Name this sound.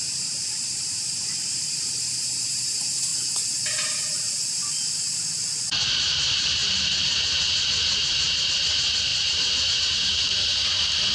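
insects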